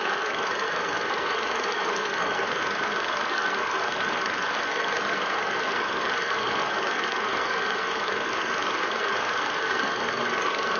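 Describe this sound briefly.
16mm film projector running: a steady mechanical whir with one constant high whine, unchanging throughout.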